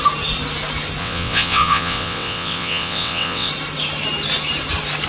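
Short bird calls chirping here and there over a steady low hum that stops near the end, with a couple of faint clicks.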